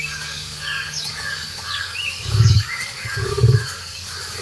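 Three short, low tiger grunts about a second apart in the second half, over birds chirping with quick falling calls.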